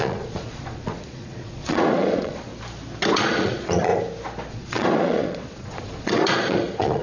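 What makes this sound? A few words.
knocks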